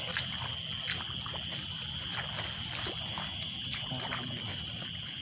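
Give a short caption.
Steady, high-pitched chorus of night insects in a rice field, with a few faint rustles and knocks from movement in the grass.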